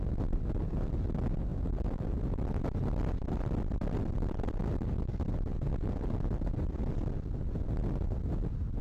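Wind buffeting the microphone: a loud, steady low rumble with no distinct events.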